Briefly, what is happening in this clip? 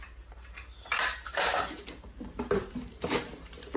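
Packing tape being pulled from a handheld tape dispenser and pressed onto cardboard boxes.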